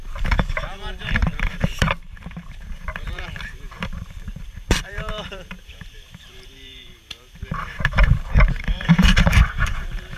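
Voices talking close by, with sharp knocks and rustling from handling the harness and camera. There is a loud rumbling burst on the microphone about eight seconds in.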